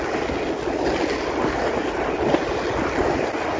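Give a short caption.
Wind buffeting the phone's microphone over the rumble of inline skate wheels rolling on asphalt.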